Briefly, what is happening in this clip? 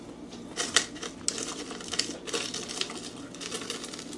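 Fingers pressing a ball of sticky rice into crispy fried garlic and fried chillies on a plate, a run of light crackling rustles.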